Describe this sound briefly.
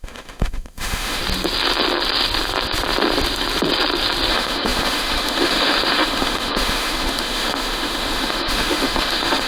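Crackle and hiss, like a worn vinyl record's surface noise.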